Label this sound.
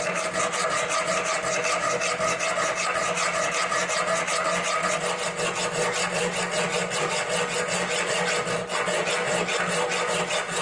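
sanding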